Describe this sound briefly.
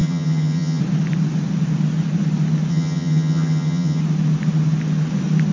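A steady low motor hum with a few sharp clicks and taps over it.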